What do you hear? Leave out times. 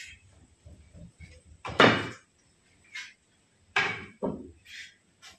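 Wooden bow limbs and a bow handle set down on a tabletop, a series of knocks and thuds.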